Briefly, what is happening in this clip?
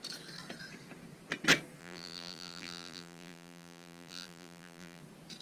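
Hand pop-rivet gun being squeezed repeatedly against a steel muffler end cap, its handles giving short squeaks and metallic clicks.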